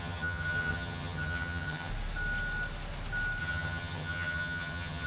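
Concrete mixer truck's reversing alarm beeping about once a second, each beep a steady high tone, over the low, steady running of the truck's diesel engine.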